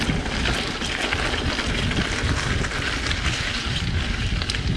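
Wind buffeting the microphone of a camera on a moving mountain bike, over the crunch of tyres on a gravel track and many small rattling clicks from the bike.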